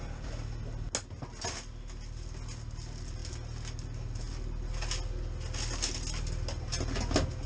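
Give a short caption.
Boat engine running with a steady low hum, overlaid by clatter and sharp knocks on board.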